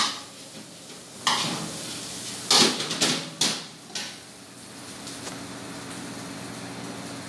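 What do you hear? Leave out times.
Metal ladle clanging and scraping against a steel wok as fried rice is tossed over a gas burner, in irregular bursts of knocks, with a steady low hum underneath.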